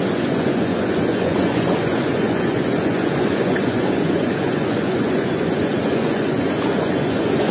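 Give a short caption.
A stream flowing steadily, an even rush of running water, with a few faint ticks.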